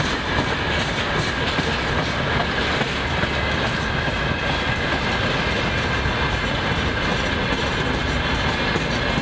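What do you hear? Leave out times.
Freight train of open-top gondola wagons rolling past at low speed and slowing: a steady rumble of steel wheels on rail with a run of clicks over the rail joints, and a thin steady high tone over it.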